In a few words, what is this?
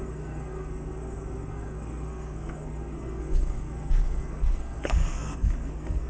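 hum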